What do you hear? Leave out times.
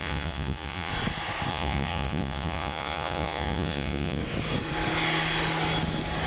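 Two single-engine propeller planes flying over in formation, their engines droning steadily.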